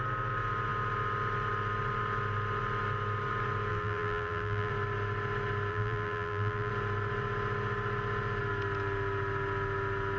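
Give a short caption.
Powered parachute's engine and propeller running steadily in flight.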